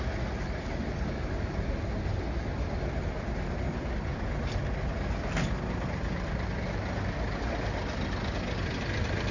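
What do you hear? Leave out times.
Heritage diesel multiple unit's underfloor diesel engines idling at a platform: a steady low rumble.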